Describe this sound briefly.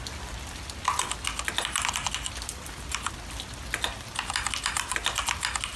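Typing on a computer keyboard.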